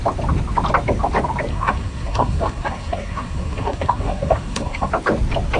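Small waves lapping and slapping irregularly against the side of a small boat, several light slaps a second, over a steady low rumble of wind on the microphone.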